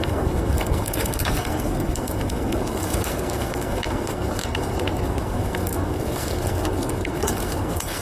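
Beaver eating: irregular crisp crunching clicks of gnawing and chewing, a few louder snaps among them, over a steady background hiss.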